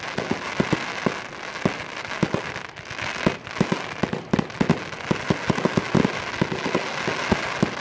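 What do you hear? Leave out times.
Aerial fireworks going off in a rapid, unbroken barrage.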